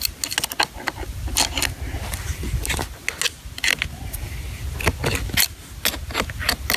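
Pliers' metal jaws clicking and scraping on a brass air-hose fitting as it is turned and tightened onto the hose end: a rapid, irregular run of sharp metallic clicks.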